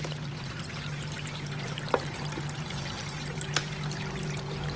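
Steady trickle of water over a low hum, with three light clicks from plastic as the pump hose is pushed into a hole in a plastic grow bin.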